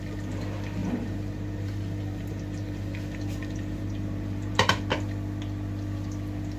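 Onions frying in hot oil in a pan with a faint, steady sizzle over a low hum. About four and a half seconds in, two or three sharp knocks of a utensil against the pan.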